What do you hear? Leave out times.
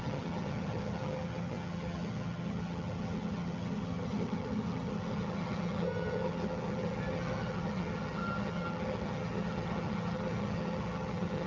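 Diesel engine of an amphibious pontoon excavator running steadily under load while it digs, a constant low drone.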